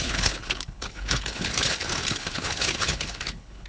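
Brown paper takeaway bag crinkling and rustling as it is opened and the food inside unwrapped, in an uneven run of rustles with a brief pause about a second in.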